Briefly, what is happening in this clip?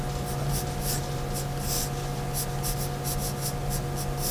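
Pencil scratching on drawing paper in many short, quick strokes as braid strands are sketched, faint, over a steady low hum.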